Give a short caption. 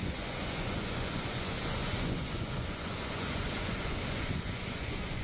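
Rough sea surf breaking and washing up onto a rocky shore, a steady loud rush, with wind buffeting the microphone in a low rumble.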